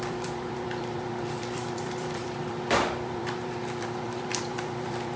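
Laminar flow hood blower running with a steady hum. About three seconds in there is a single sharp knock, followed by a few faint clicks.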